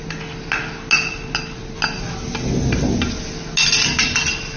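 Metal spoon clinking against a small stainless-steel bowl as black salt is tipped onto the potatoes: a few light, spaced clinks, then a quick run of them near the end.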